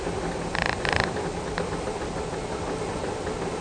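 A 3D printer runs faintly with a low steady hum. About half a second in come two short buzzes close together, the loudest sound here.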